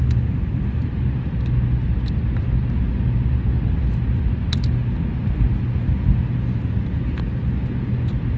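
Steady low background rumble, with a few faint, scattered clicks.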